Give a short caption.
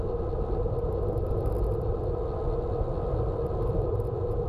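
Steady rush of wind and road rumble picked up by a camera mounted on the handlebar of a moving bicycle.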